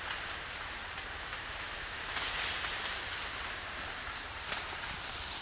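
Sugarcane leaves rustling as someone moves through a dense cane field, over a steady high hiss, with one sharp click about four and a half seconds in.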